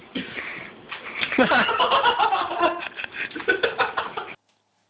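People laughing and talking excitedly, cutting off abruptly near the end.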